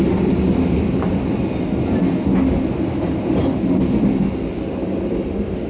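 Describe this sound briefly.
Passenger train coach in motion heard from inside: a steady low rumble of wheels and running gear on the track, with a few light clicks.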